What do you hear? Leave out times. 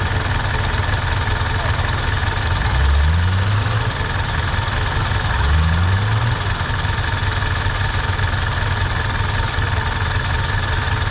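Off-road 4x4 engines working in deep mud.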